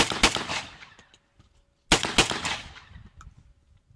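Rapid gunfire from an AK-pattern firearm, about four shots a second. A string of shots ends about half a second in, and three more follow in quick succession about one and a half seconds in, each with a short echo.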